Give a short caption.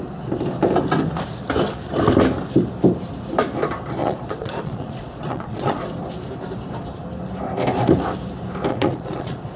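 Irregular clunks, knocks and rubbing as a new exhaust muffler is handled and its rubber exhaust insulators are worked onto the hanger rods.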